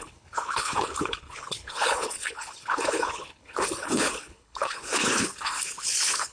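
Legs wading through knee-deep pond water, a slosh and splash with each stride, about one a second.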